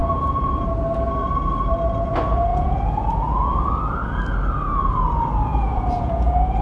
Sint-Jans-Molenbeek, Belgium - Verheydenstr walk1 close siren, trains
Start of a walk along exploring the Verheyden street to Jacque Brel station soundscape. In this place I'm leaning against a wall with the sounds of the Weststation mid distance. A close siren (ambulance) passes by and 2 train. A tram faintly tings.
Anderlecht, Belgium, 15 October